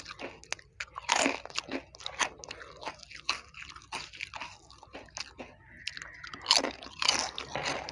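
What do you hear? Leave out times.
Close-miked biting, crunching and chewing of crispy fried snacks, bite after bite, with repeated sharp crunches.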